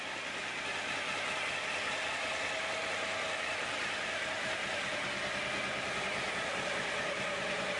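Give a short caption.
2014 Suzuki V-Strom 1000's V-twin engine idling steadily.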